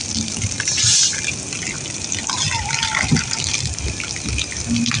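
Water dripping and trickling, with small clicks and one short, louder rush of water about a second in.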